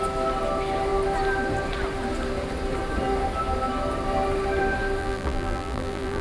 Zhonghe-Xinlu Line, Taipei City - Zhonghe-Xinlu Line
from Guting Station to Dingxi Station, Sony PCM D50 + Soundman OKM II